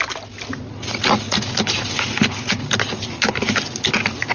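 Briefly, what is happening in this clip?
Slime being squeezed, pressed and stretched by hand, making wet, sticky crackles, clicks and small pops.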